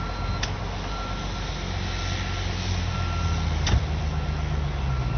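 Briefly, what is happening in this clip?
Cat 953D track loader's diesel engine running under work, its revs rising and falling.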